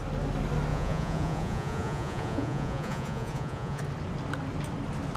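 Steady street background with a low hum, over which metal tongs click a few times against a wire rack as fried chicken gizzards are picked up.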